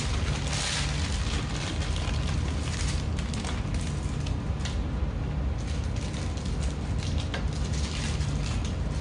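Plastic instant-ramen packet crinkling and rustling as it is handled, emptied into a pot and a seasoning sachet torn open, in several bursts, the loudest about a second in, over a steady low hum.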